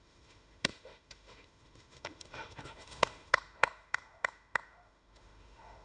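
Hand claps: one sharp clap, then a quick run of six claps at about three a second.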